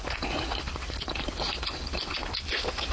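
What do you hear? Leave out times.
Close-miked chewing of braised pork skin rolled in a thin pancake: a quick, continuous run of wet mouth clicks and smacks.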